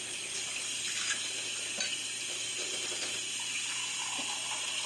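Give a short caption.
Kitchen faucet running steadily into the sink, left running so the water comes warm.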